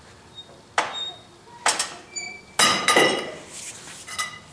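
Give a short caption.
A Williams 8-inch adjustable wrench and a steel pipe cheater bar clanking and clattering against the vise and bench in a string of separate metallic clanks with a ringing tone, as the wrench slips off the 1-inch square stock it has rounded.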